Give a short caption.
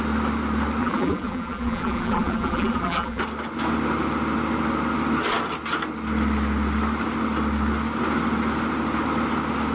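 JCB 3DX backhoe loader's diesel engine running steadily under load as the backhoe arm and bucket work, its low rumble swelling now and then. Several sharp knocks are scattered through it.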